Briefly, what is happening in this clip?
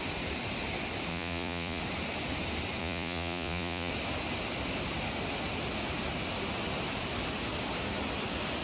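Tall waterfall pouring down a rock face into a pool: a loud, steady rushing of falling and splashing water.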